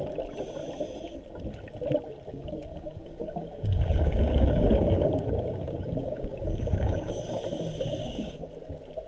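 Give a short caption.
Sea water sloshing around an underwater camera held just below the surface.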